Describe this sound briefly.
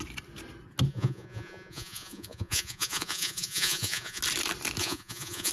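A Topps trading-card pack's foil wrapper being torn open and crinkled by hand.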